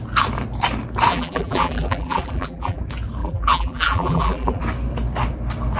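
A person chewing a crunchy snack, with crisp crunches about twice a second.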